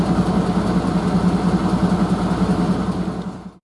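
TU7 narrow-gauge diesel locomotive's V12 diesel engine running steadily with a fast, even throb. The sound cuts off abruptly near the end.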